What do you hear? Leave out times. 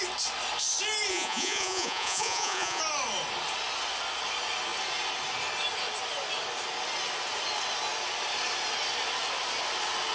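Ballpark crowd noise from a televised baseball game after a home run, heard through a TV speaker: a steady wash of crowd sound.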